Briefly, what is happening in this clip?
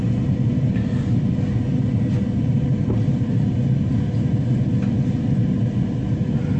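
Steady low hum of a running kitchen appliance, with a constant tone in it. A few faint taps of a knife on a plastic cutting board sound now and then as potatoes are scored.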